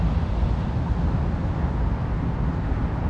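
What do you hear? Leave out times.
Road traffic.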